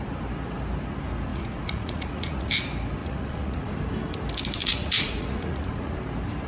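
Light metallic clicks of a small metal bracket and screw being handled and fitted against a motorcycle engine's side cover: one click about two and a half seconds in and a quick cluster of clicks around four and a half seconds in.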